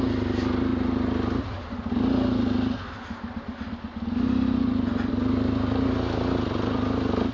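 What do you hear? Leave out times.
A 1991 Yamaha XTZ 750 Super Ténéré's parallel-twin engine at low speed off-road, opened up in several bursts of throttle, dropping between them to a quieter, evenly pulsing low rev.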